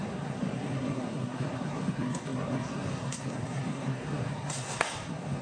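Steel glassblowing pipe rolled along the metal arms of the glassblower's bench, giving a few light metal clinks, over a steady low noise from the glass furnace.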